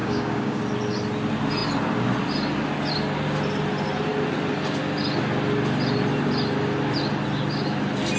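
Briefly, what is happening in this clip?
Small birds chirping over and over, short high chirps, over a steady low hum.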